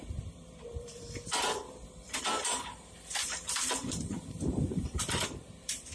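Sumitomo SH210 hydraulic excavator running as its bucket tips soil into a steel dump-truck bed, with a string of sharp knocks and thuds as the earth lands and the bucket works, over the low, steady diesel engine sound.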